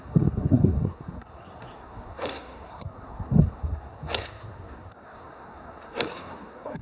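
A golf driver strikes a teed ball three times, each a sharp crack with a short swish, spaced about two seconds apart. Low thumps come around half a second in and again just before the second strike, and they are as loud as the strikes or louder.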